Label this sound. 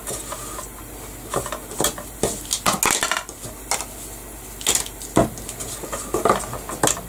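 craft pieces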